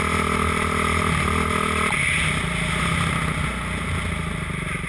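Dirt bike engine running steadily under throttle, then backing off about one and a half seconds in as the throttle is closed, falling to a lower, quieter run as the bike slows.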